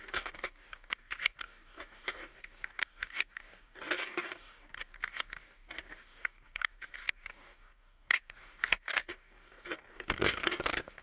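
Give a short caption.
Panzer Arms M4 12-gauge semi-auto shotgun being loaded by hand, one-ounce shotshells pressed one after another into its tube magazine, giving an irregular run of sharp clicks with handling noise between them.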